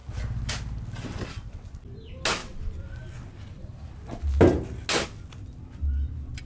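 Shovels digging into a load of sand in a pickup truck's bed: a handful of sharp scrapes and thuds spaced a second or two apart as the sand is shovelled out.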